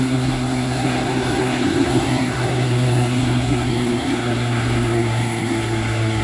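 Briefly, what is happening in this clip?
Oliver 1800 farm tractor's six-cylinder engine running hard under full load while pulling a weight-transfer sled.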